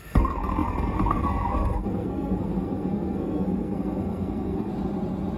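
Single-burner propane gas forge lighting: a brief click, then the burner catches suddenly about half a second in and runs on with a steady roar. It lights on the first try, with no adjustment needed.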